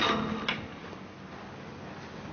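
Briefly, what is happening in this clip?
Steel ladder and diamond-plate walkway clanking and scraping under someone climbing down.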